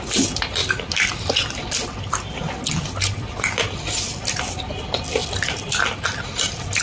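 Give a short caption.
A person chewing food close to the microphone, with many short, irregular crunches and mouth clicks.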